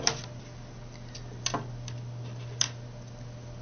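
A few light, sharp clicks and taps, about five spread unevenly, over a steady low hum: small handling noises at a tabletop.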